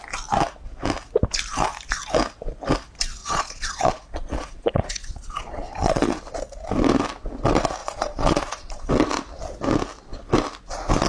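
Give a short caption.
Close-up crunching and chewing of chunks of frozen coloured ice, a fast, continuous run of crisp bites picked up by a clip-on microphone.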